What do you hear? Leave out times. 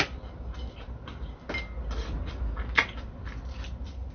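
Eating sounds: scattered clicks and smacks of chewing and chopsticks.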